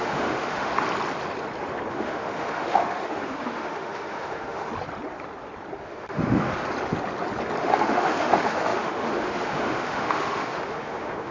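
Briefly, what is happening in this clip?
Sea water sloshing and surging around a camera just below the surface.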